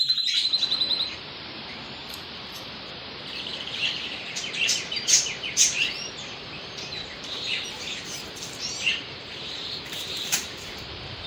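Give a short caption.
Small birds chirping over the steady rush of a stream.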